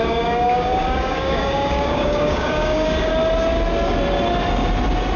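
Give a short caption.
Moscow Metro train heard from inside the carriage.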